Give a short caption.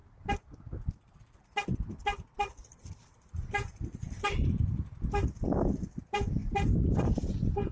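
A 2015 Chevrolet Cruze's horn giving short chirps over and over, in quick runs with brief pauses, from its car alarm button being pressed again and again.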